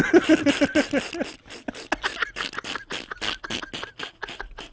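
Men laughing hard: a quick run of voiced laughs for the first second and a half, then rapid, breathy near-silent puffs of laughter that fade toward the end.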